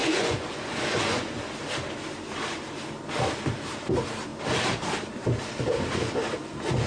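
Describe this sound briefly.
Thick cotton cloth rustling as it is folded and pressed into a wooden-framed dish, with irregular soft knocks and taps of hands against the dish.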